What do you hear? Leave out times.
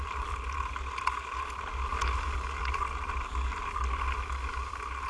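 Mountain bike riding over a rough dirt singletrack, heard from a camera mounted on the bike: a steady rumble of wind and vibration on the microphone with tyre noise and scattered knocks and rattles from the trail.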